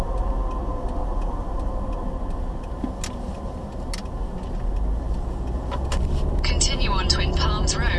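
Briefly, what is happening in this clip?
Steady low engine and road rumble heard from inside a moving car's cabin.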